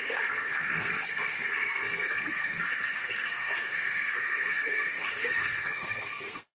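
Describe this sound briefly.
Heavy summer rain falling through tree foliage, a steady, unbroken hiss of drops on leaves.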